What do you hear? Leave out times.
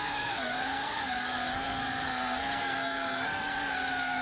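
FPV racing quadcopter's motors whining with a buzzing, saw-like tone, the pitch wavering up and down with the throttle.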